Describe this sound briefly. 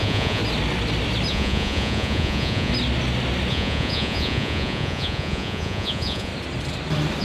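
Small birds chirping, many short falling chirps, over steady street noise with a low engine hum.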